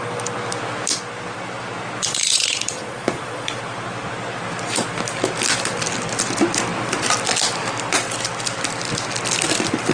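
A box cutter's blade scraping and slicing through the plastic shrink-wrap on a metal tin, loudest in a short burst about one and a half seconds in. After that comes a run of small crackles and clicks as the wrap is peeled and crinkled off by hand.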